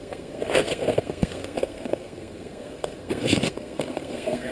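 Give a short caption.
Knife shaving and scraping a stick for fire tinder.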